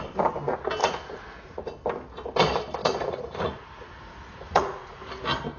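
Steel hardware clinking and knocking as a bolt is fitted through a steel fifth-wheel base rail. There are several sharp metal knocks, the loudest about five seconds in.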